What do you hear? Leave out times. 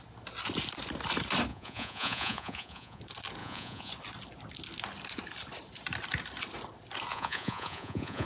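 Clear frog slime with small black beads being squeezed, stretched and pressed by hand, making sticky crackling in irregular bursts.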